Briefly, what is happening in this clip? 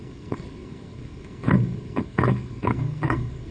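A house sparrow pecking at seed in a feeder right by the microphone.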